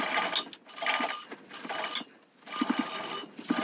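Knife slicing between the skin and the meat of a raw pork belly: several faint cutting and scraping strokes, with a couple of sharp clicks.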